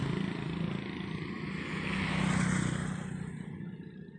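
A motor vehicle passing by on the road, its engine hum and road noise swelling to a peak about two and a half seconds in, then fading away.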